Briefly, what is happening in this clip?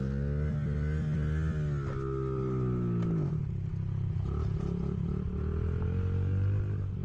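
A small dirt bike's engine running under way, its pitch climbing and dropping back several times as the throttle is opened and closed.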